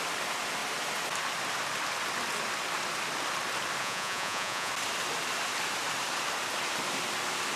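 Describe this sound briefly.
Steady rushing and splashing of water in indoor eel-farm tanks.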